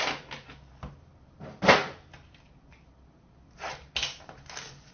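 Hands handling a hockey-card box and pulling a pack out of it: a few short scrapes and knocks of packaging, the loudest about two seconds in, with a cluster around four seconds.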